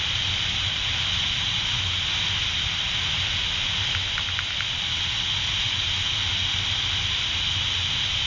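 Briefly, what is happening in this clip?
Motorcycle running steadily at cruising speed on a road ride, its engine's low hum mixed with steady wind and road noise, with no change in speed.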